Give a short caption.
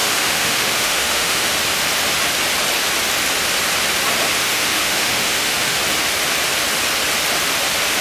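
Rain falling steadily: a constant, even hiss with no let-up.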